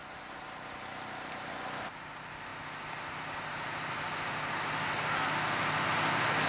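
Fire truck engine running steadily with a broad hiss over it, growing gradually louder.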